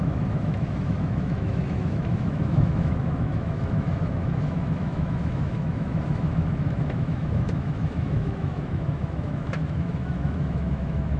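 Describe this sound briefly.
A car in motion, heard from inside the cabin: a steady low rumble of engine and road noise.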